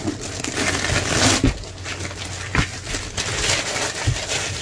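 Clear plastic wrapping crinkling as it is handled and pulled off a rolled diamond painting canvas, with a couple of sharper crackles near the middle.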